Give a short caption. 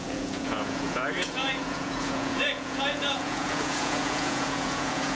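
Research ship's deck winch and tuggers hauling a rosette water sampler aboard.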